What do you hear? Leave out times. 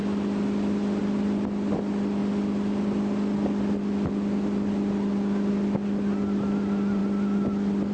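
Tow boat's engine running steadily at towing speed, one unchanging droning pitch, with wind noise on the microphone and rushing water.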